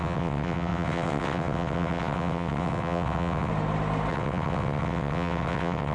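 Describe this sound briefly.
Lawn mower engine running steadily under load.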